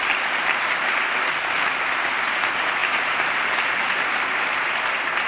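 Steady applause from a large audience clapping, sustained throughout.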